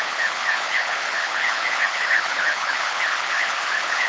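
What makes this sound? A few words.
duckling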